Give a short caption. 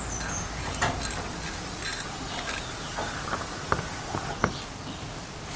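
Light clicks and taps of a brass valve block being handled and fitted onto a restored iron burner body: five or six sharp clicks.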